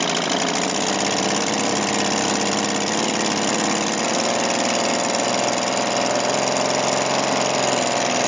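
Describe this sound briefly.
Echo handheld leaf blower's two-stroke engine running on its freshly cleaned and rebuilt barrel-type carburetor, with the blower fan's air rush.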